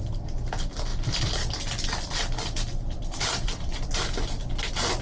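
The wrapper of a Bowman Sterling baseball card pack being torn open and crinkled by hand, in a run of short rustling bursts. The strongest are about three and a half and five seconds in.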